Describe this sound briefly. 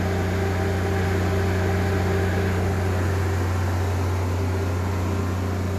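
Honda EB12D silent diesel generator being started in winter.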